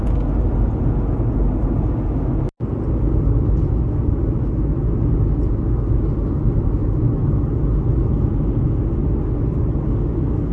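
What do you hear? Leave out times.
Steady road and engine rumble heard from inside a moving car's cabin.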